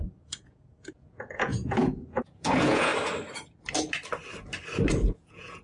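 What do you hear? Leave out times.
Hand tapping a thread in a bored steel bar: light metal clicks as the steel tap is handled and set into the bore.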